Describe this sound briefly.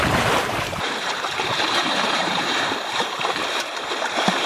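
Seawater rushing and splashing around a person being towed through the sea in a harness from a moving sailboat's halyard.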